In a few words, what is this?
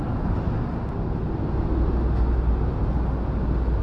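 traffic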